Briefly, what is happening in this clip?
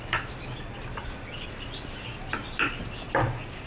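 Scattered light clicks and knocks of a ceramic plate and fingers against a terracotta pot as chopped celery is pushed off the plate into it, with a soft brief scrape in between.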